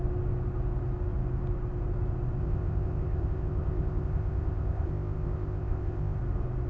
Krematorium Baumschulenweg, Berlin - machine drone from inside
Berlin, cemetery / crematorium Baumschulenweg, drone heard at the basement, at a metal door, coming from inside
(Sony PCM D50, Primo EM172)
Deutschland, 29 August 2020, ~12:00